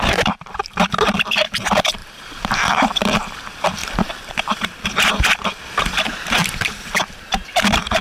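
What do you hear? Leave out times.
Ocean surf splashing and washing over an action camera held in the breaking waves, with water striking the camera housing in loud, irregular gushes.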